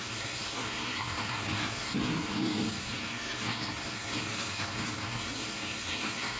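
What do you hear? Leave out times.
Beetroot peeling machine running.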